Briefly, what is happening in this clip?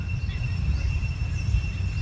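Outdoor ambience.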